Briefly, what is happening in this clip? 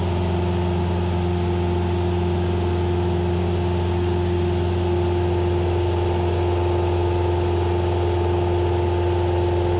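Piston engine and propeller of a light single-engine plane droning steadily in flight, heard inside the cockpit: a strong low hum with steady tones above it.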